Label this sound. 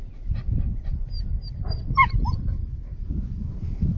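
wind, puppy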